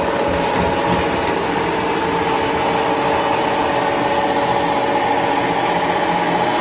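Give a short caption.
Model diesel locomotive and its coaches running on a model railway layout.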